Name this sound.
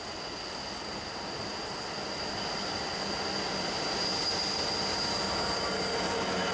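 freight train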